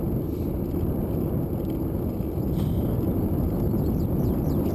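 Steady low rush of wind on the microphone and bicycle tyres rolling on asphalt while riding. A few faint high chirps come in near the end.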